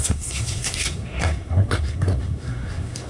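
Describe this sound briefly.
Strip of dotted paper tape being peeled off the edge of a coloring-book page: faint tearing and rustling.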